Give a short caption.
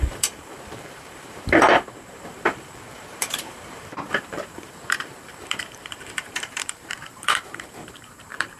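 Small scattered clicks and taps of hands handling a plastic three-pin plug, pliers and a screwdriver as the plug's screws are loosened.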